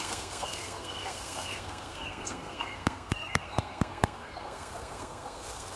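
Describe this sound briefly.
Small birds chirping faintly in the background.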